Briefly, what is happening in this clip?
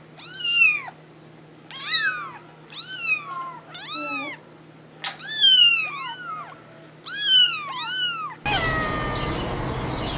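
Young kittens meowing again and again.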